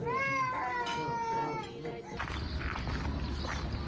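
A single drawn-out animal call that rises quickly, then falls slowly over about a second and a half. Two sharp knocks follow about half a second apart.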